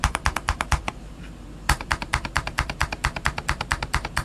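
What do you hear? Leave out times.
Fast typing on a modded Eyooso K620 TKL mechanical keyboard with lubed Akko Rose Red linear switches and YMDK PBT OEM keycaps. The plastic case is damped with a silicone pour, bike weights and tape layers. The rapid keystrokes come in runs.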